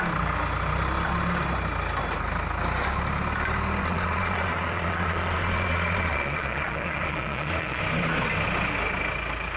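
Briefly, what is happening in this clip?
Tata TH76 backhoe loader's diesel engine running while its front bucket scoops and lifts sand. The engine speed rises and falls several times under load, with a few sharp knocks.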